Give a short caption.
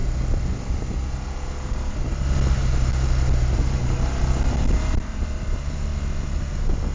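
A vehicle's engine runs steadily as it drives along a dirt road, with a deep low hum throughout.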